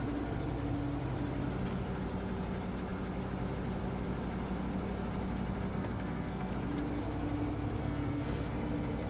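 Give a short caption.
1979 Dodge pickup's 318 V8 idling steadily on choke just after being started, heard from inside the cab.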